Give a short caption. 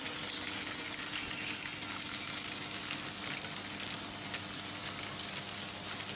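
Märklin H0 model train running on metal M-track.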